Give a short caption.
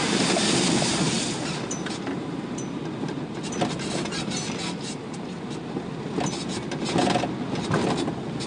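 Isuzu NPR350 4WD diesel truck driving down a rough unsealed track: engine running under a steady road noise, with frequent short knocks and clatters from the body and load over the bumps.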